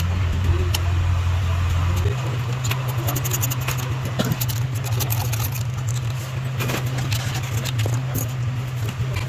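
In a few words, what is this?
repair tools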